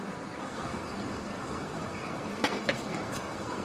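Amusement park crowd ambience: a steady hubbub of distant voices and background noise. Two sharp clacks come close together about two and a half seconds in.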